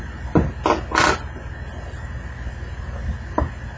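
Sharp plastic clicks and snaps from an HTC Droid Incredible's plastic frame and its clip-in tabs as it is handled and pried apart: three in the first second and a half, the loudest about a second in, and a fainter one near the end, over a steady low hum.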